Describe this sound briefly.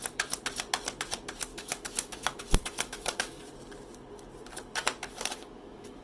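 A deck of tarot cards being shuffled by hand: runs of rapid papery clicking as the cards flick against each other, broken by short pauses, with a few louder knocks.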